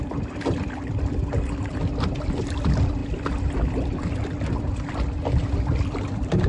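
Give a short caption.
Outboard motor running steadily at trolling speed, a low even hum.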